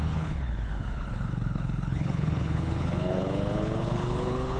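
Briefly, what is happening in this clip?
Triumph Street Triple's inline three-cylinder engine under way, accelerating through the gears and backing off over and over: its pitch climbs in several rising pulls and falls away between them.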